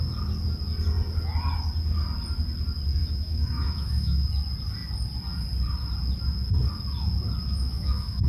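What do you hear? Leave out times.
Garden ambience: a steady high insect trill, scattered faint bird chirps and a low rumble.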